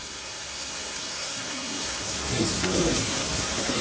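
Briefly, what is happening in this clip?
Steady rain with thunder, fading in from silence and growing louder.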